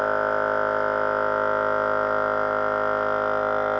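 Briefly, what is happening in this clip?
DIY beer-can free-piston thermoacoustic Stirling engine starting to run.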